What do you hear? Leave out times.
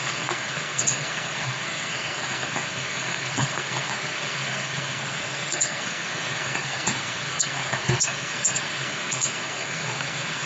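Computer mouse clicking as edges are picked one by one in CAD software: sharp single clicks and quick pairs at irregular intervals, over a faint steady hum.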